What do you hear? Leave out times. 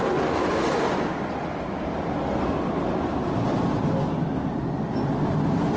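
Schwarzkopf shuttle loop roller coaster train launching out of the station.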